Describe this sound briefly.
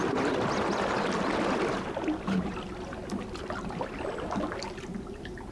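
Canoe paddle strokes and water swishing along the hull.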